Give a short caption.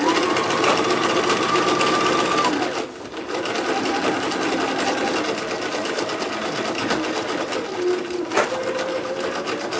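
Electric domestic sewing machine running, stitching at an even rapid rate with a steady motor whine.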